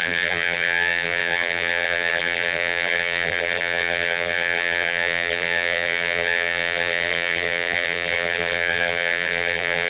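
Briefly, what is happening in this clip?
Battery-powered toy car's electric drive motors and gearboxes running loudly as it drives on gravel.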